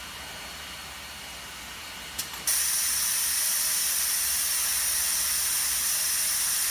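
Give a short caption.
Steady low machine hum from a pneumatic robot workcell.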